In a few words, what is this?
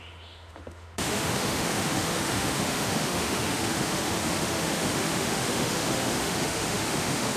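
waterfall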